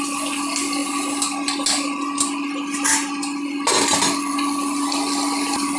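Steady hum of a running induction cooktop, with small clinks of steel spice-box cups and one loud metal clatter about three and a half seconds in as the steel spice-box lid is handled.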